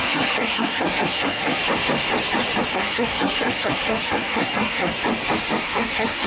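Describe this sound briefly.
Hunslet steam locomotive heard from its footplate while running.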